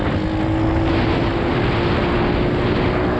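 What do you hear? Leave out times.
SSR 125cc pit bike's small single-cylinder four-stroke engine running under way, its revs climbing and dropping again and again as the rider accelerates, shifts and eases off. There are stretches of loud wind rush on the microphone.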